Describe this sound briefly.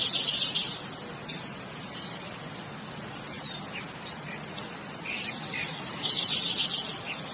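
Birds chirping over a steady low hum: short high calls and clicks, with a buzzy trill now and then.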